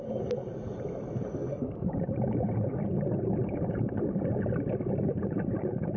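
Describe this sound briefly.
Scuba regulator breathing recorded underwater.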